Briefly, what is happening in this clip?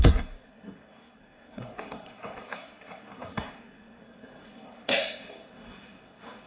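Handling noise from the drone's onboard camera.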